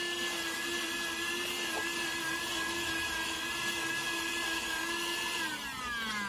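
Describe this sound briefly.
Windek RCP-D23A 12 V handheld car vacuum cleaner running with a steady motor whine.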